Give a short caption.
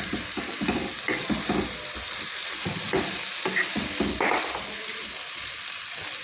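Boiled macaroni, chicken and green capsicum sizzling in a hot pan as a spatula stir-fries them: a steady sizzle with irregular clicks and scrapes of the spatula against the pan.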